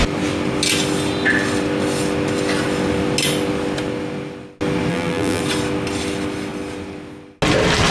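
A hand rubbing rice flour on a metal plate: a few light scrapes and clicks over a faint steady hum, twice dropping briefly to silence. A much louder rush of noise sets in near the end.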